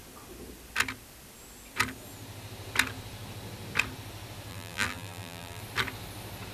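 Quartz wall clock ticking once a second, eight even ticks, over a low steady hum that comes up about one and a half seconds in.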